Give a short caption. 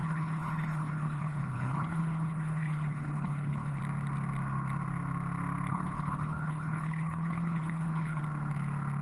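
Motorcycle engine heard from the rider's seat, its pitch rising and falling with the throttle through a run of bends and dropping sharply a few times at gear changes, over a steady rush of wind.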